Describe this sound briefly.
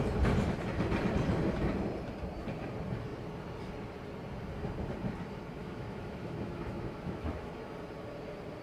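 Baltimore Metro subway car running along the track, heard from inside the car as a steady rumble of wheels on rail.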